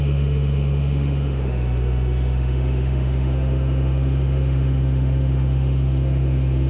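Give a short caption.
A 4x4's engine runs loud and close under load, its note stepping up and down with the throttle as it crawls up steep slickrock.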